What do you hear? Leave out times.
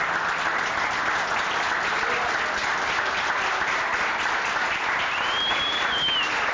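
Audience applauding, dense steady clapping from a large seated crowd.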